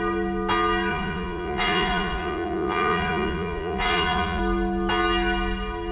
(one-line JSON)
{"title": "Trsat, Chathedral, the bell", "date": "2008-05-12 20:00:00", "description": "Bell ringing @ Trsat (Rijeka. HR).", "latitude": "45.33", "longitude": "14.46", "altitude": "132", "timezone": "Europe/Zagreb"}